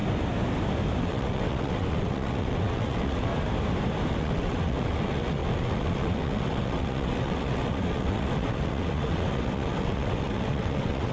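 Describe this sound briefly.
Steady roar of heavy whitewater rushing over falls and rapids, an even, unbroken rush of water.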